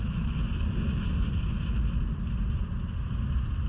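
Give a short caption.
Snowmobile running steadily along the trail: a continuous low rumble of engine and track.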